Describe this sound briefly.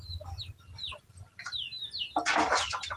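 Chickens in the yard.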